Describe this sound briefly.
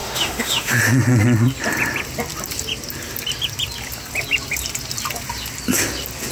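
A brood of ducklings peeping, many short rising calls scattered throughout.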